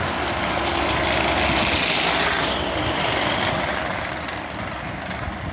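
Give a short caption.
Semi-trailer truck passing below on a highway.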